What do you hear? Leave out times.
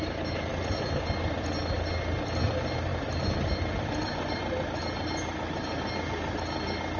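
Railway level-crossing bell ringing in steady, evenly spaced strokes while the crossing barriers lower.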